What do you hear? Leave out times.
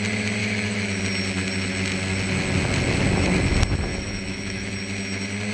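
Tricopter's three electric motors and propellers running with a steady hum of several tones that drift slightly in pitch as the throttle changes, heard from the camera mounted on the craft.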